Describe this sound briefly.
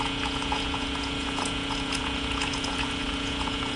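A hot water dispenser humming steadily while it pours a thin stream of hot water into a paper cup, with many small splashes.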